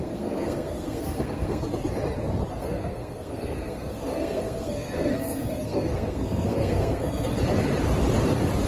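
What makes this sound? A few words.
freight train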